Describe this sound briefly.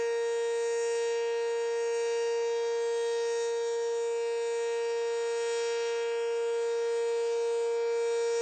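ACA Banshee 115 electromechanical siren sounding one steady tone with overtones, holding the same pitch and loudness with no rise or fall.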